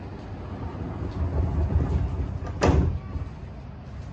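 Sliding passenger doors of a Metro X'Trapolis train closing: a rumbling slide that builds, then a loud thud as the doors meet about three seconds in.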